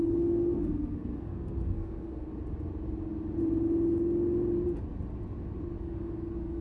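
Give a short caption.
Lamborghini Gallardo V10 engine cruising, heard from inside the cabin.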